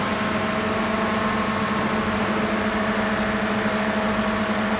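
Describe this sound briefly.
A motor running with a steady hum: one strong low tone and several fainter, higher tones that shift a little in pitch.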